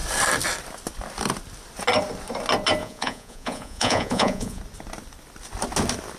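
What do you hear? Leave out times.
Irregular clicks, creaks and short scrapes of a gloved hand working parts on top of a Saurer Berna 2DM truck's diesel engine.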